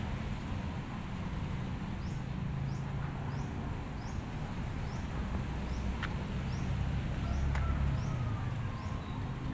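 A high, short chirp repeating evenly, a little under twice a second, from a small calling animal, over a low rumble and a few faint clicks.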